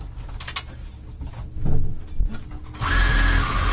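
Sewing machine running briefly, top-stitching straps down, louder for a second or two in the middle.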